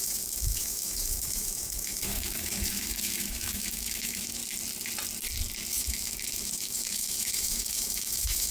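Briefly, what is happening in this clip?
Sweetfish (ayu) sizzling on a hot teppanyaki steel griddle, a steady high hiss. Metal spatulas give occasional sharp taps and scrapes against the griddle.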